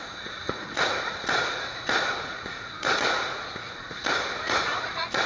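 Aerial fireworks bursting in quick succession: about nine sharp bangs at uneven intervals of roughly half a second to a second, each trailing off in an echo.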